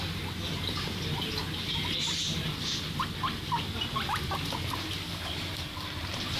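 Guinea pig giving a quick run of short, rising squeaks around the middle, with a couple of soft rustles as it is stroked.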